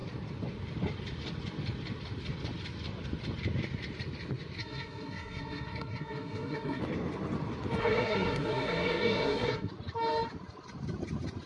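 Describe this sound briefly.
Passenger train running, heard from on board: a steady rumble of wheels on rails with rapid rail clatter.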